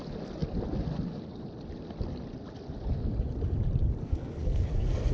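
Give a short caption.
Wind buffeting the microphone in a low, fluctuating rumble over the wash of sea water against jetty rocks.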